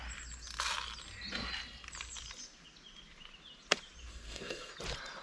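Outdoor lakeside ambience with birds chirping, broken by a single sharp click about three and a half seconds in.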